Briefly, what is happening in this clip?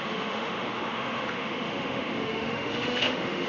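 Class 345 electric multiple unit pulling away. Its traction motors give a whine that rises steadily in pitch and grows louder as the train gathers speed, over the rumble of the wheels on the rails.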